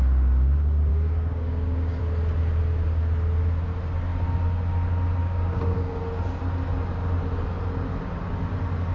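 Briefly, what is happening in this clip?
Low traffic rumble.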